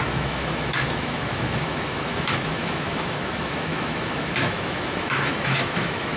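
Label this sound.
laptop parts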